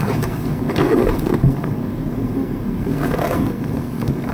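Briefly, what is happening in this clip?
Pages of a large hardcover art book being turned and handled.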